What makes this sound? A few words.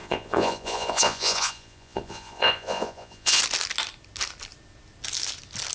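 plastic bag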